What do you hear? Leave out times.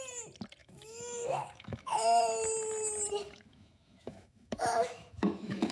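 A girl's voice making drawn-out moaning, retching noises for a doll pretending to throw up, several separate sounds with short pauses between them.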